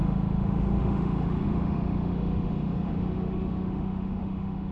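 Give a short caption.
Road traffic with a steady vehicle rumble.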